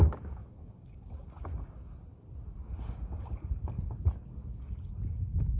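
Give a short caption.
A kayak is pushed off from the shore into shallow river water and paddled away. Short knocks and scrapes sound against the hull, with water splashing.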